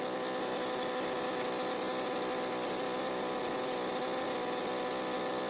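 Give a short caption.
Farm tractor engine running steadily with a front loader.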